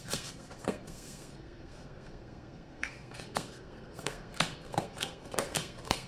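Playing cards being dealt one at a time onto a table: a series of faint, sharp card snaps and slaps, a few at first and then a quick run of them in the second half.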